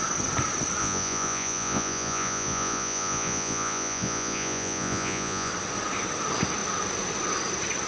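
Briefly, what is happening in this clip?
Insects chirring outdoors: a steady high-pitched drone throughout.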